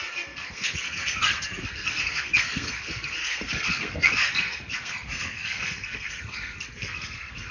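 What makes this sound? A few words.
crow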